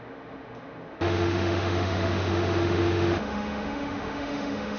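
Steady factory-floor machine noise, a hum with a hiss over it, that changes abruptly about a second in to a louder, deeper hum and again past three seconds to a quieter, higher one, with a short burst of hissing near the end.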